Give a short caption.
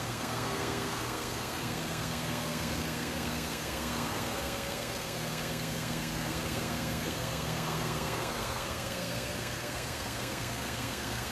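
Fadal 4020HT vertical CNC machining center running a program.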